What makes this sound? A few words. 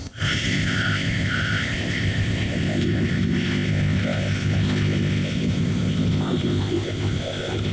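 backhoe loader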